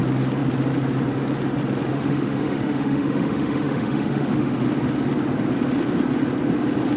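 Car driving on a rain-wet road, heard from inside the cabin: a steady engine drone over the hiss of the tyres on the wet surface.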